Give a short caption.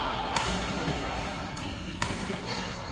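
Badminton rally: sharp racket strikes on a shuttlecock at irregular intervals, with players' voices and footwork, echoing in a large indoor hall.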